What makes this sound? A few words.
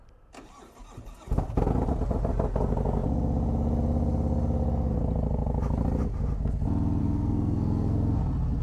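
motorcycle engine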